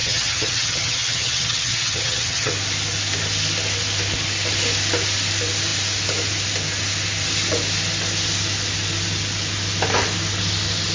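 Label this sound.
frying food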